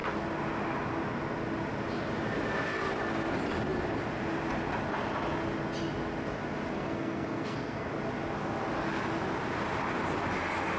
Small alley, Traffic Sound, There came the sound of small factories
Sony Hi-MD MZ-RH1 +Sony ECM-MS907